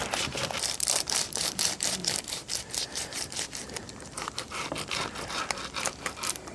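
Serrated bread knife sawing back and forth through aluminium foil and a chilled crab-cake log, a faint quick rasp about five strokes a second that grows fainter and stops near the end.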